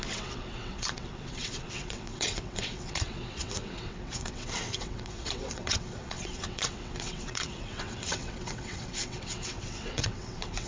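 Cardboard basketball trading cards being flipped and slid through the hands one at a time, giving irregular sharp clicks and snaps over a steady faint hum.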